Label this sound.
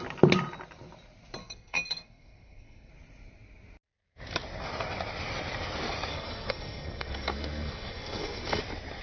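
glass bottle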